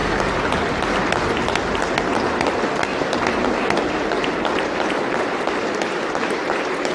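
Members of parliament applauding in the chamber: a steady clatter of many hands, with single louder claps standing out at a fairly even beat in the first half.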